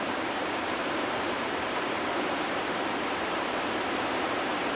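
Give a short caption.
Whitewater river rapids rushing: a steady, even noise of churning water that does not change.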